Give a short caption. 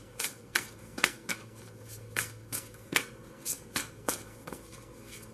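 A deck of tarot cards shuffled by hand, overhand.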